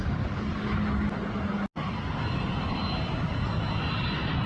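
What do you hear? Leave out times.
Jet airliner engines on final approach passing low overhead.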